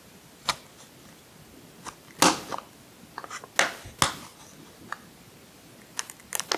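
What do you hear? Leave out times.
Cured silicone tire being pried and peeled out of a 3D-printed plastic mold with a screwdriver, with no mold release used.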